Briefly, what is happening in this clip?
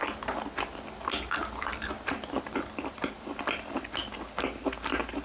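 Close-miked chewing of grilled chicken heart skewers.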